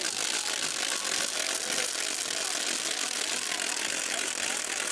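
Crowd of people walking in a procession: indistinct voices mingled with a steady, rough hiss.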